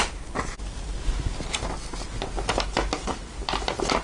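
A sheet of paper being handled as fingers press a small lump of white tack onto its corner: faint, scattered crackles and light taps, with a slightly sharper tick at the start.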